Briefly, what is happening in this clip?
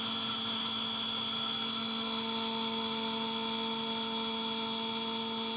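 Skyfire SVM1 CNC vertical machining centre milling a metal part with a carbide end mill under flood coolant: a steady spindle and cutting whine made of several held tones.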